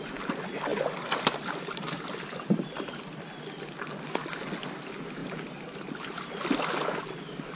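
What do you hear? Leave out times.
Water sloshing and trickling around a fishing kayak, with scattered light knocks and splashes.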